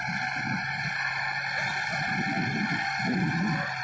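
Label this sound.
tractor engine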